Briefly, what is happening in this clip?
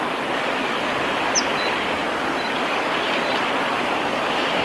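Steady noise of flowing river water.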